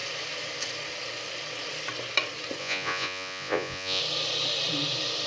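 Onions and tomatoes sizzling in oil in an aluminium pressure cooker, stirred with a wooden spatula that knocks against the pot several times in the middle. The sizzle grows louder about three and a half seconds in.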